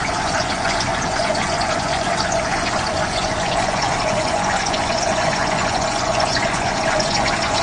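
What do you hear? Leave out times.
Steady rush and trickle of water circulating through a fish-rearing tank.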